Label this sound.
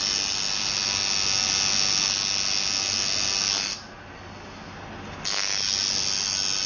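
tattoo machine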